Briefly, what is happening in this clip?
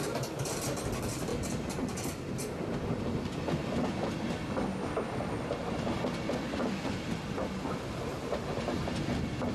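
Intercity train hauled by a DB class 101 electric locomotive rolling past close by.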